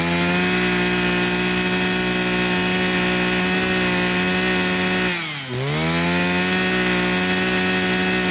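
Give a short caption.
Mitsubishi TL23 brush cutter's 23cc two-stroke engine being pull-started.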